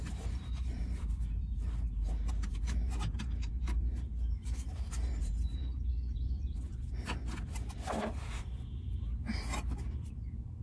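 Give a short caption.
Irregular clicks and scrapes of a large oil-filter wrench and its handle being worked against the engine's oil filter to loosen it.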